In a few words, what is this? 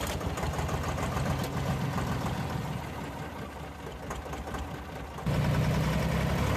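tractor engine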